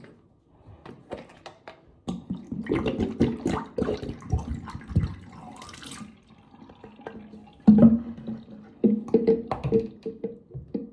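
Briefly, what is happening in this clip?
Plastic spray bottle handled and knocked against a sink with irregular clunks and clatter.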